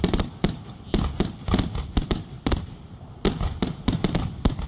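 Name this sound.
fireworks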